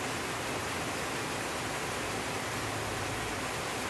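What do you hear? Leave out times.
Rain falling steadily on a tin roof: a dense, even hiss that holds the same level throughout.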